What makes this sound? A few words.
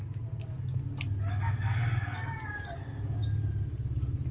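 bird call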